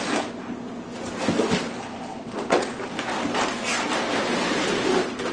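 Foam packing blocks scraping and rubbing against a cardboard box and plastic wrap as they are pulled free, with rustling plastic and several short swishes.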